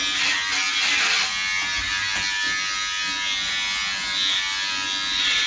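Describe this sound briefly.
Electric hair clippers running steadily with an even buzz as they are pushed up through a man's hair.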